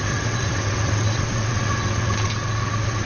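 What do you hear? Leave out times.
Norfolk Southern freight train approaching: the diesel locomotives' low engine drone grows steadily louder.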